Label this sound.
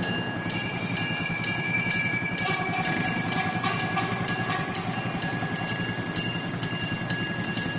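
level crossing bell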